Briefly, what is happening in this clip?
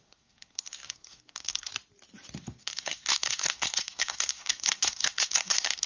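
Hockey card pack wrapper being torn open and crinkled by hand.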